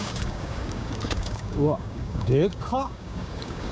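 Wind buffeting the microphone as a steady low rumble, with a few light clicks and knocks in the first couple of seconds.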